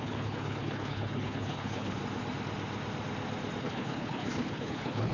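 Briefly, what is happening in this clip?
A 1974 Pierce fire engine's naturally aspirated Detroit Diesel 8V71, a two-stroke V8, running as the truck moves off.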